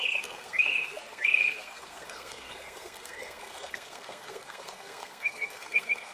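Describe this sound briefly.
Steady rush of running water, like a flowing stream.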